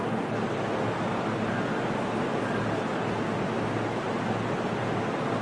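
Steady interior noise inside a JR East E233-series commuter train car: an even rush with a faint low hum underneath, holding level without any change.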